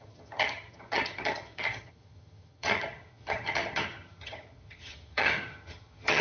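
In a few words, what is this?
metal clinks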